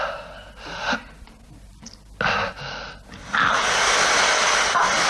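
A man gasping for breath: several short, rasping breaths, then a longer, louder rasping breath starting about three and a half seconds in.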